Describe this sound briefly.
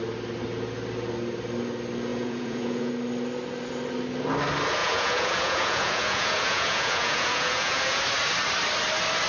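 A supercharged 3.7-litre V6 in a 2011 Mustang, with long-tube headers and a Borla exhaust, runs on a chassis dyno.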